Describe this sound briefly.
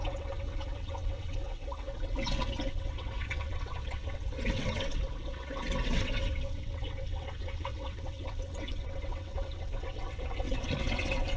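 Underwater recording of scuba breathing.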